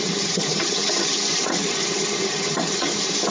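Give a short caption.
Beef mince sizzling in hot oil in a nonstick karahi as it goes into the pan and starts to brown, with a metal spatula scraping and tapping the pan as it is stirred.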